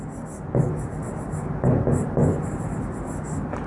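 Chalk writing on a greenboard: faint scratching strokes with a few light taps as letters are written.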